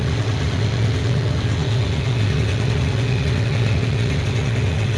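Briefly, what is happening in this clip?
An engine runs steadily throughout with a constant low hum.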